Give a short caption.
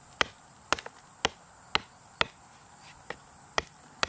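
Hatchet chopping a wooden spoon blank held upright on a log.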